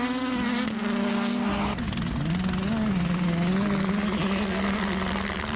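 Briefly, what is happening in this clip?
Helicopter turbine and rotor running, with a whine that wavers in pitch.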